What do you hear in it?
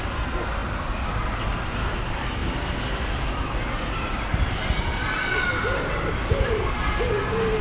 Soundscapes > Urban
City of Ghent 4
Soundscape of the city of Ghent. December 2025. Recorded with Stogie microphones in a Zoom F3.
ambiance, belgium, city, gent